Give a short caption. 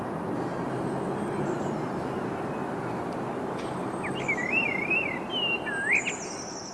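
Outdoor background noise with songbirds calling.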